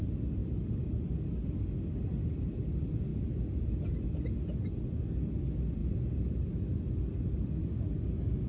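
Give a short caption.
Steady cabin noise inside an Airbus A320neo airliner descending on approach.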